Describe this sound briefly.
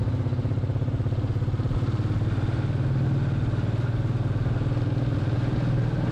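Royal Enfield Meteor 350's single-cylinder engine running steadily as the motorcycle is ridden at low speed, heard from on board.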